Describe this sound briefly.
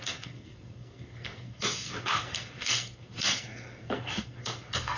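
Scattered, irregular light clicks and taps of card-making tools and materials being handled on a desk.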